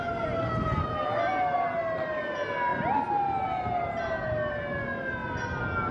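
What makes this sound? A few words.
siren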